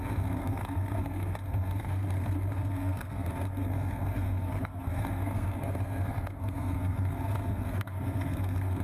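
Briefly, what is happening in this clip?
Steady low rumble of wind and road vibration picked up by a seat-post-mounted GoPro Hero 2 on a moving bicycle, with a few faint knocks from bumps in the road.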